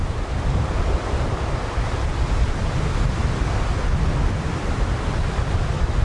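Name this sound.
ocean waves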